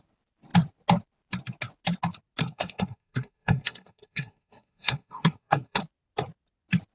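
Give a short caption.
Typing on a computer keyboard.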